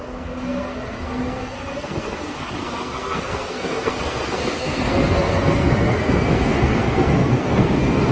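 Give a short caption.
Berlin U-Bahn train pulling out of an underground station: its motor whine rises steadily in pitch as it accelerates, and the wheels' rumble grows louder as the cars pass close by.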